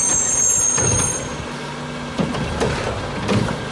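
Front-loading garbage truck running, with a high squeal during the first second and a half and several sharp metal clanks as its front arms lift a trash cart.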